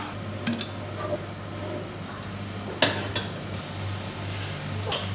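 Scattered kitchen clatter: a few separate sharp knocks of a knife, utensils and cookware, the loudest about halfway through, over a steady low hum.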